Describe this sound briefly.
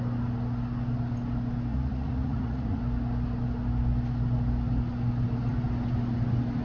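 Small birds giving thin, very high-pitched chip calls.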